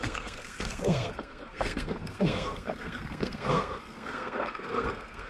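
Mountain bike on a rough, dusty downhill trail: the bike rattles, sharp knocks come from impacts over roots and rocks, and a steady noise runs underneath. A few short sounds drop in pitch, likely the rider's grunts.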